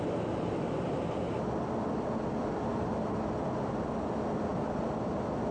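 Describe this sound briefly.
Steady, loud rush of jet engine and airflow noise heard inside an aircraft in flight.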